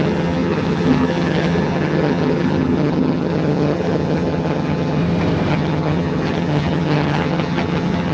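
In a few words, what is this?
train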